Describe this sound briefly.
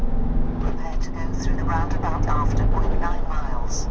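Steady low rumble of a motorhome's engine and tyres heard inside the cab while driving on the road, with voices talking at intervals over it.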